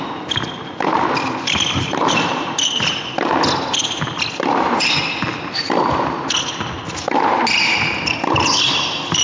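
A tennis ball hit back and forth on an indoor hard court: sharp racket strikes and ball bounces come every half second to second. Short high squeaks of players' shoes on the court surface fall between the hits.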